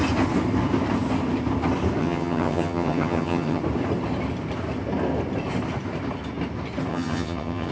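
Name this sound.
train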